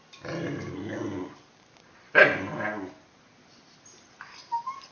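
A nervous dog growls low for about a second, then gives one sharp bark, and lets out a faint short whine near the end, all directed at a bone it is too afraid to take.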